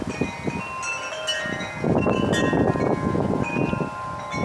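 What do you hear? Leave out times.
Wind chimes ringing in a breeze, several overlapping notes struck and left to ring.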